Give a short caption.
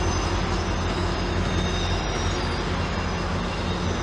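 GO Transit diesel locomotive GO 635 hauling bilevel coaches past, its engine running with a steady low drone over the rumble of the train. A thin, high steel-wheel squeal runs throughout.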